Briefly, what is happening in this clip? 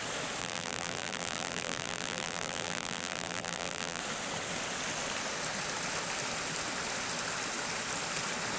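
Shallow mountain creek running over rocks and pebbles: a loud, steady rushing of water.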